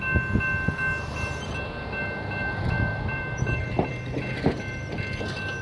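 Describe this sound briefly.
Railroad crossing warning bell ringing with quick, regular strikes while the crossing gates rise, over a low rumble.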